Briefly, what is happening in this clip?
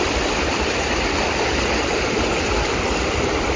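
Whitewater rushing through the concrete channel of an artificial canoe-kayak slalom course: a steady rush of moving water.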